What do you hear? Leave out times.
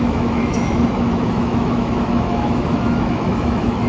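Steady hum and rushing noise from a standing Shinkansen train's onboard equipment, a constant low drone that holds level throughout.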